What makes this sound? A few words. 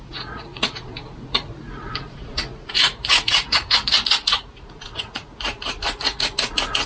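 sandpaper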